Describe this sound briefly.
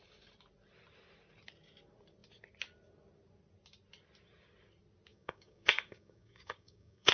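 A wooden camera mounting plate knocking and clicking against a metal tripod head as it is handled, lifted off and set back on: a scattered series of sharp clicks and knocks.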